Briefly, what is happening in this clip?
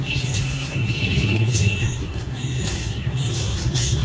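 Close-up chewing and lip-smacking while eating roti with chicken curry by hand: a run of small wet mouth clicks over a steady low hum.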